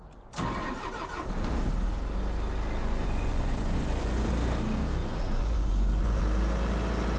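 The engine of a truck-mounted air compressor for a sandblasting rig starting up about half a second in, then running loud and steady with a deep low drone.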